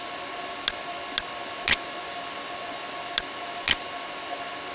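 Computer mouse clicking: five sharp clicks, three about half a second apart and then two more half a second apart, over a faint steady hiss.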